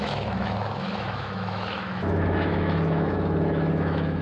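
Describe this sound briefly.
A Consolidated PBY-5A Catalina's two Pratt & Whitney R-1830 Twin Wasp radial engines and propellers at takeoff power, a loud steady drone that pulses slowly as the aircraft rolls and climbs away.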